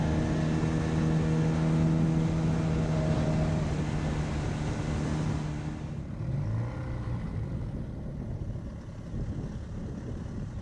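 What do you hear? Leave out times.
Small boat's outboard motor running at a steady speed, with wind rushing over the microphone.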